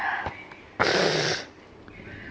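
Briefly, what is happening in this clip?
Breathy, whispered sounds and breathing close to the microphone.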